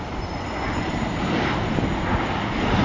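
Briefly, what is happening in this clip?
Boeing 737-800's CFM56 jet engines as the airliner touches down and rolls out.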